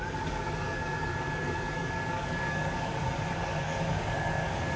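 Electric hand dryer in a train washroom switching on at the press of its button: the motor spins up with a short rising whine, then blows steadily with a held whine.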